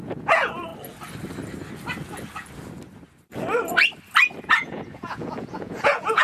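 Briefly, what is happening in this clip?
Dogs vocalizing at close quarters while they play.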